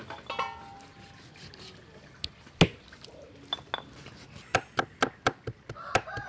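Kitchen knife striking a thick wooden chopping board: one sharp knock about three seconds in, a few lighter clicks, then from nearly five seconds in a steady run of quick chops, about four a second, as a root is chopped.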